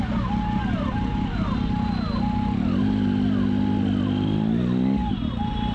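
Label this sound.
siren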